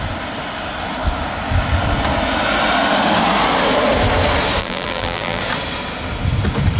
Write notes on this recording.
20 euro di benzina in una notte piovosa. ho appoggiato il mio Zoom H2N sulla pompa di benzina e poi ho fatto i 20 euro, purtroppo si sente il vento